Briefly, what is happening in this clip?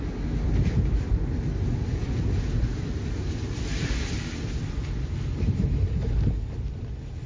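Car cabin noise while driving on a wet road: a steady low rumble of tyres, engine and wind.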